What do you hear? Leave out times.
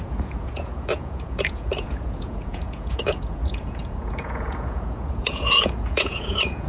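Tulip-shaped Turkish tea glasses and glass saucers being handled, with light clinks throughout and tea poured from a glass into a saucer.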